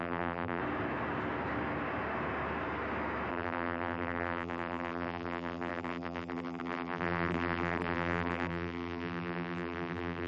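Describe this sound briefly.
Cabin noise of an Airbus A320-214 in flight: a steady rush of engines and airflow.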